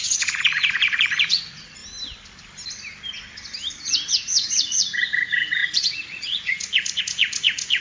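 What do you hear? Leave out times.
Songbirds singing and chirping in rapid high trills, several phrases overlapping in bursts.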